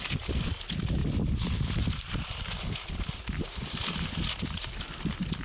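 Wind buffeting the camera microphone as an uneven low rumble, with scattered small knocks and rustles from handling and movement on the gravel.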